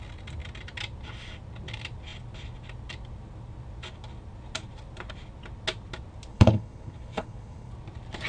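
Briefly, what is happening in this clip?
Scissors snipping through patterned scrapbook paper in short, irregular cuts, trimming a little at a time.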